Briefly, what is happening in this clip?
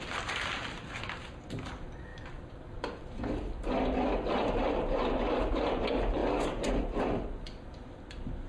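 Scraping and rubbing on a sheet of glass.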